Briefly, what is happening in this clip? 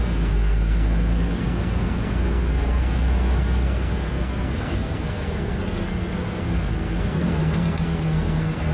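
Cabin sound of an Alexander Dennis double-decker bus.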